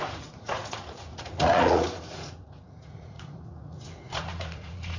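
Steel fallout-shelter door rolling open on its wheels along angle-iron tracks: a few short scrapes and rattles, the loudest lasting about half a second about two seconds in, over a low steady hum.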